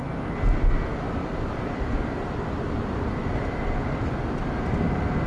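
Hybrid rocket motor of Virgin Galactic's SpaceShipTwo VSS Unity burning during the boost to space, a steady low noise with a faint thin tone over it. Two brief low thumps come about half a second in.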